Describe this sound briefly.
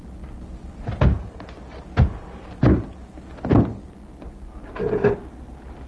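Irregular thumps and knocks, about nine of them spread unevenly, over a low steady hum.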